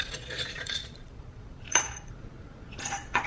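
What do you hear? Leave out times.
Cutlery and dishes clinking: a run of sharp ringing clinks of utensils on ceramic or glass.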